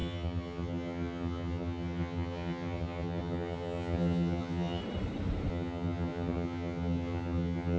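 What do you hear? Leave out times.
A former Tokyo Metro 6000-series electric commuter train approaches and pulls into the station. Its low rumble grows louder as it nears.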